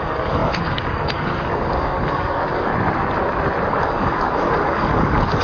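Wind buffeting the microphone of a moving e-bike, with steady road noise and a few sharp rattles about a second in and again near the end.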